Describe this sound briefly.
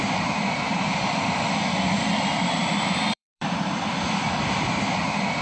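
Helicopter running on the ground with its main rotor turning.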